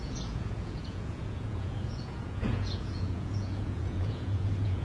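Outdoor ambience: a few short, high bird chirps over a steady low rumble, with a single knock about two and a half seconds in.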